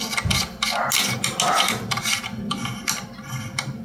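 Knurled metal nut on a preamp's threaded ground post being turned by hand: faint, irregular small metallic clicks and scrapes of the threads, several a second.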